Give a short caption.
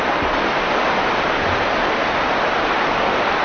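Steady rushing of a mountain river over shallow rapids, even and unchanging.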